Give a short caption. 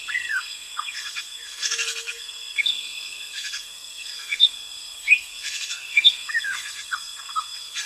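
Tropical rainforest ambience: many birds chirping and whistling in short, quick calls over a steady high-pitched insect drone.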